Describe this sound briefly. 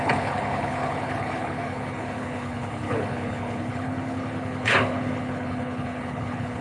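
Komatsu PC120-5 hydraulic excavator's diesel engine running steadily while it digs and swings its bucket.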